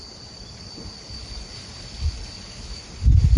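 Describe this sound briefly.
Insects chirring steadily in a high, even band.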